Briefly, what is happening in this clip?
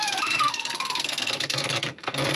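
A sailboat's cockpit winch is cranked with a winch handle, its ratchet pawls clicking rapidly with brief breaks between strokes.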